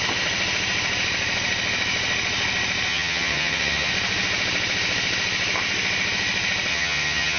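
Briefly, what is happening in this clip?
Band sawmill running steadily, its blade sawing lengthwise through a squared kenanga log. A constant machine hum runs under the hiss of the cut.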